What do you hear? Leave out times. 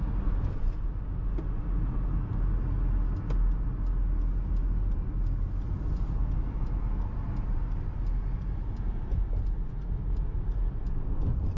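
Steady road and tyre noise of a car driving along a city street, a low rumble heard from inside the cabin.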